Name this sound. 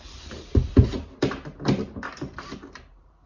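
cordless drill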